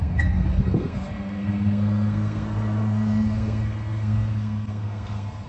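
A steady low engine hum that swells a little in the middle, with a single knock about a second in.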